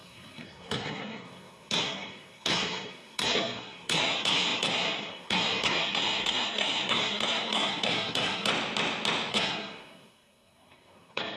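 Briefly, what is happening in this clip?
Hammer blows ringing in a reverberant hall: a few spaced strikes.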